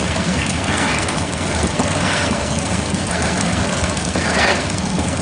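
Road bicycles pedalled on stationary trainers: a steady low whir, with a few faint breaths over it.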